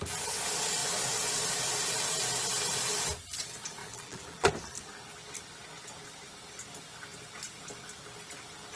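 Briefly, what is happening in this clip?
Faucet running hot water into a utility tub with a steady splash as it fills.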